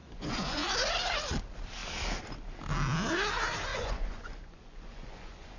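A canvas tent door's zipper being pulled open in two long strokes, each about a second, with the fabric rustling around them.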